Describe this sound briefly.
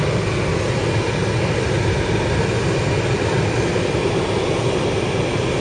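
Steady engine and tyre noise of a car driving slowly, heard from inside the cabin.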